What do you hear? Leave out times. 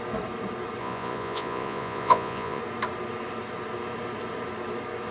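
Concord gas furnace starting up: a steady motor hum with a few sharp clicks.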